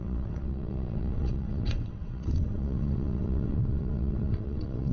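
BMW N52 inline-six, freshly rebuilt, pulling at wide-open throttle in a break-in run, heard from inside the car as its revs climb slowly. The engine note dips briefly about two seconds in, and a few faint clicks come through.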